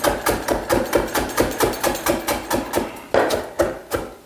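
Knife slicing fresh ginger across the grain on a wooden cutting board: quick, even chopping strokes, about five a second, then a few slower, louder cuts before it stops near the end.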